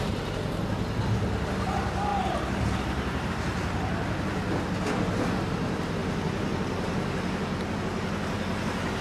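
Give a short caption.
Steady road-traffic background noise.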